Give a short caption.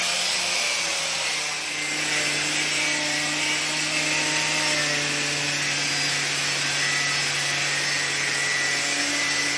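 Corded angle grinder with a strip disc running continuously, scrubbing the old finish off an aluminum wheel's rim down to bare metal.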